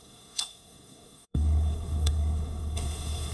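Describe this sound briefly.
Sharp metal clicks as the loaded FX rotary magazine is pushed into the FX Streamline air rifle's breech.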